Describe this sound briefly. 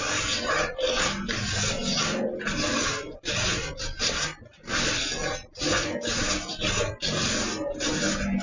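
A spoon scraping and beating soft margarine and sugar in a plastic mixing bowl, in repeated strokes as the two are creamed together.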